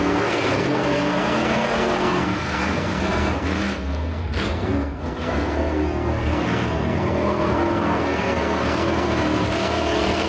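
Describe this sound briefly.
Monster truck engines revving up and down as the trucks drive and jump on a dirt arena. The sound is thin, with no bass.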